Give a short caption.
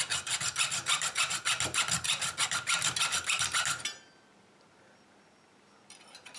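Hand hacksaw cutting into the brass body of an ABUS 45/50 padlock held in the hand, deepening the side cut to expose the hardened steel shackle.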